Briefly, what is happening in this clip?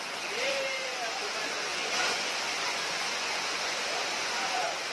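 Floodwater rushing down a street, a steady loud rush of fast-flowing water. Faint voices of people come through now and then.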